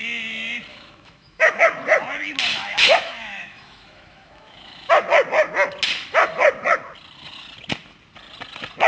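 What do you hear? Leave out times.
German Shepherd dog barking in repeated bursts of several quick barks, with high, wavering whines between the bursts.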